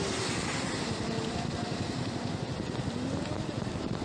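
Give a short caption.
Steady road and wind noise from riding a mountain bike along a street, with wind on the microphone.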